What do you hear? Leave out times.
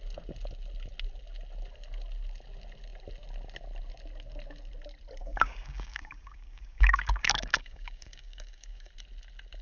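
Underwater ambience heard from a camera below the surface at a coral reef: a muffled, steady wash of water with scattered faint clicks.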